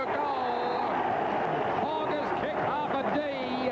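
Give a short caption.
Male radio commentator talking continuously over steady crowd noise.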